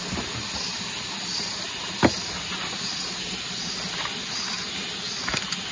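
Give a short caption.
Steady high-pitched insect chorus of rainforest insects, with a few short clicks or knocks.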